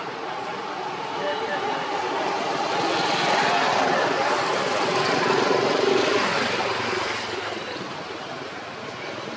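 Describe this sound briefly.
Outdoor background noise.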